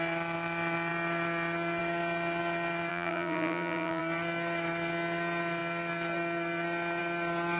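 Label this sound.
model aircraft engine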